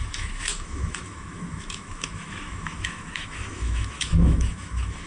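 Scattered sharp clicks and taps of hand tools on the rocker-arm valve adjuster of a scooter's four-stroke engine, while the adjuster screw is held and its locknut tightened to set the valve clearance. A louder dull knock comes about four seconds in.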